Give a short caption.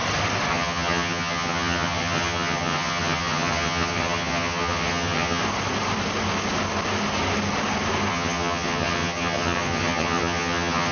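A 632 cubic-inch big-block Chevrolet V8 marine engine running steadily on an engine dyno, its exhaust note even and unchanging with no revving.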